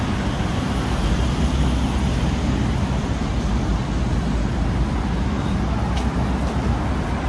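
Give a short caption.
Steady city street traffic noise: road vehicles running past with a continuous low rumble.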